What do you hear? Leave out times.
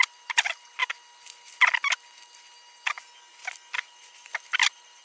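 Leather lace squeaking and rasping against the leather of a Kubota Slugger infielder's glove as it is pulled through the web's lace holes, in short irregular bursts.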